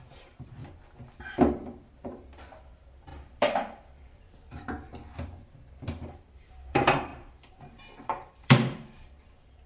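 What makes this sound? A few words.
kitchenware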